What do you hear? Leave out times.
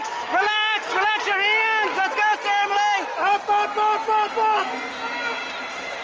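Spectator crowd at an indoor track meet: a steady murmur of chatter.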